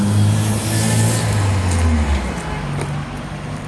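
A motor vehicle's engine running close by as a loud, steady low drone that drops away about two and a half seconds in.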